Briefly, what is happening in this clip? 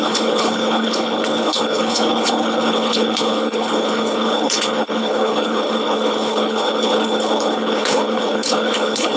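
Metal fork clicking and scraping against a bowl as chopped pork and onions are tossed together.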